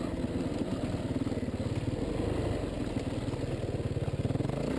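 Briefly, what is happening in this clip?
Off-road dirt bike engine under throttle, its pitch rising and falling continuously as the rider accelerates and backs off, heard close up from a handlebar-mounted camera.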